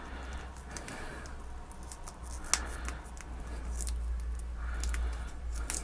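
Small metal clicks and scrapes of a hand tool working a metal crimp open on a thermal fuse's lead, over a steady low hum.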